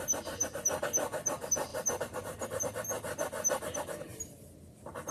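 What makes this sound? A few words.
coloring on paper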